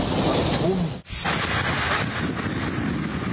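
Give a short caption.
Strong storm wind from a tornado gusting loudly over a phone microphone, with indistinct voices underneath.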